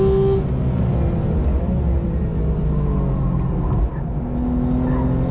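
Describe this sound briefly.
Car engine running hard on a race circuit.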